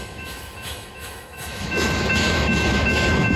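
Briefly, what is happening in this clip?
Freight train's boxcars rolling past, wheels clattering over the rails, with a steady high-pitched ringing tone running through the noise.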